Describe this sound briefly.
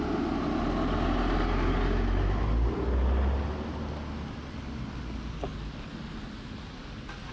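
Road traffic passing a parked car.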